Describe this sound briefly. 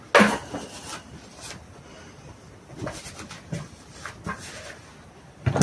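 Kitchenware handled on a wooden cutting board.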